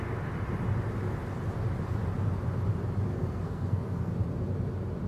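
Steady low road rumble and engine noise inside a car's cabin at highway speed.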